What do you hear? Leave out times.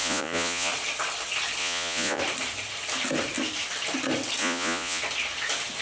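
A large knife chopping green onion stalks on a plastic cutting board.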